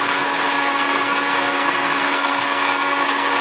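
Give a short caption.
South Bend metal lathe running at low speed, turning down the shank of a steel drill bit: a steady machine hum and whine from the motor and drive, holding several steady tones with no change.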